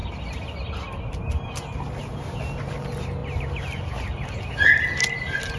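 Small birds chirping over a steady low hum, with a run of quick chirps followed by a short high whistled note about five seconds in, the loudest sound.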